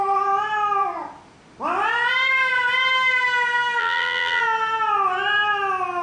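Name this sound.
cat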